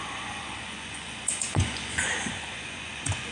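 A few faint computer mouse clicks, the sharpest one a little under one and a half seconds in, over a low room hiss.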